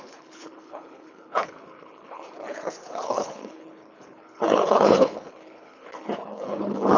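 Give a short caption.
Toro Power Clear e21 60-volt cordless snow blower running, its electric motor and steel auger humming steadily. Repeated louder surges of rushing, scraping noise come as the auger bites into snow and throws it.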